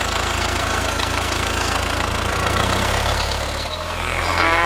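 Tractor engine running steadily at idle, a sound laid over a toy tractor. Near the end a short drawn-out call sounds over it.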